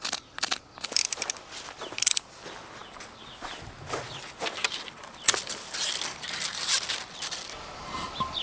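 Hand masonry work on the wall: irregular knocks, clicks and scrapes of tools and stones or blocks being handled, some in quick clusters. A bird chirps a few times near the end.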